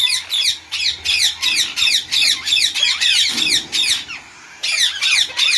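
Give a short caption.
A flock of caged parrots chattering and squawking, with many quick overlapping chirps.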